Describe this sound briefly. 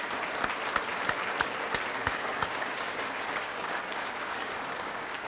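A large audience applauding.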